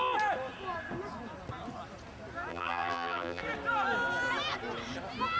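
Voices shouting and calling out across a football pitch during play: several short loud shouts, and one long held call about three and a half seconds in.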